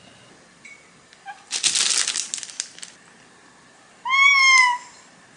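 A house cat meows once, a single call a little under a second long that rises slightly and then falls. It comes about two seconds after a short burst of rustling.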